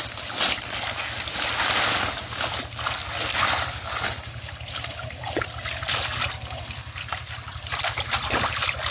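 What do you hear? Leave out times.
Hands and a caught fish splashing and sloshing in shallow muddy water, in irregular bursts with dribbling water between them.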